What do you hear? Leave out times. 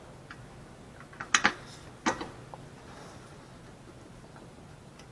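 A few faint, scattered metallic clicks and taps as a small six-millimetre bolt is handled and started by hand into an engine's valve cover.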